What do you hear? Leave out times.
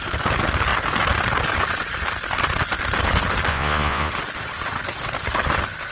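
Steady rough outdoor noise with a low rumble that rises and falls: wind buffeting the phone's microphone.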